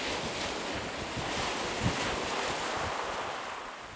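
Wind and breaking surf, with wind buffeting the microphone in low thumps, the sharpest about two seconds in; the rushing eases off near the end.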